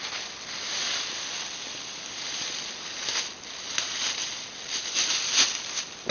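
A thin white plastic carrier bag rustling and crinkling in irregular bursts as a cat paws at it and pushes its head inside, loudest near the end.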